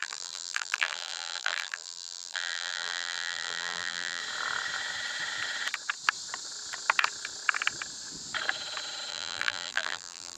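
Steady chorus of crickets and other night insects, a high even trill that swells and thins every few seconds, with scattered sharp clicks over it.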